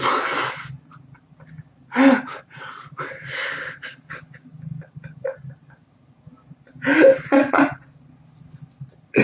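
A person's stifled, breathy laughter: several short bursts of breath, the last a quick double burst near the end.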